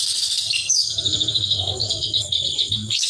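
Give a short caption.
Long-tailed shrike (cendet) singing a loud, fast, unbroken stream of high chattering notes and short whistled glides.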